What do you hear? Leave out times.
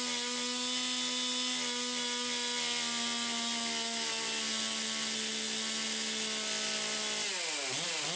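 Stihl MS460 two-stroke chainsaw held at full throttle with no load while its high-speed carburettor screw is adjusted.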